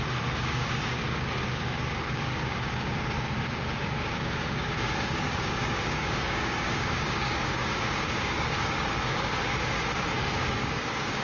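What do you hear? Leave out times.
New Holland combine harvester running steadily as it works, a deep diesel engine hum under a broad mechanical whir.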